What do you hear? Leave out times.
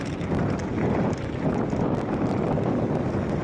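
Wind buffeting the camera microphone over the rumble and rattle of mountain bike tyres on a loose gravel track at about 26 mph, with frequent small knocks and clatters from the stones.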